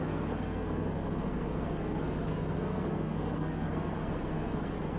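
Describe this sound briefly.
A ship's engine running steadily, a constant low drone with a steady hum and no change in speed.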